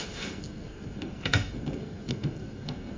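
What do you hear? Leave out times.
Light clicks and small metal taps as a soldering iron and a thin metal rod are handled against a circuit board.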